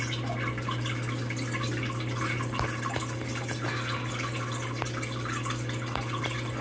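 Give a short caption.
Aquarium water trickling and dripping over a steady low hum, with a few sharp drips standing out.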